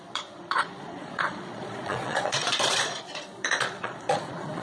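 Metal perforated spatula clinking and scraping against a metal cooking pan: a few separate clinks, a short run of scraping about halfway through, then a few more clinks.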